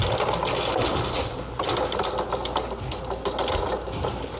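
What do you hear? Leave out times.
Handling noises of equipment being moved and set up.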